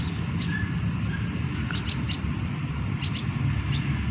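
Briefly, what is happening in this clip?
Short, high bird chirps, some in quick pairs and triples, over a steady outdoor hiss.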